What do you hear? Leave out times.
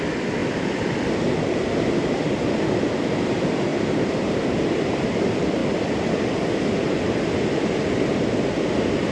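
Steady rushing of the Kettle River's water over rapids, an even roar with no let-up.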